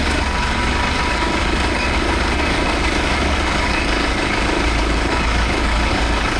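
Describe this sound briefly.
A heavy truck's engine running steadily at low revs.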